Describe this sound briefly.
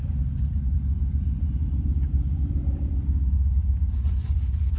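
Steady low rumble in a car's cabin.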